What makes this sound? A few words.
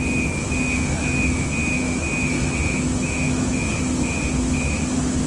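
door warning beeper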